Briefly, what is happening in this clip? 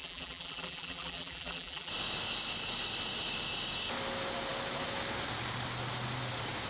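Steady roar of idling vehicle engines at a roadside crash scene.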